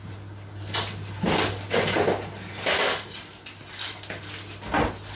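A few short knocks and rattles from handling a wicker basket of plastic food processor attachments, the loudest about three seconds in.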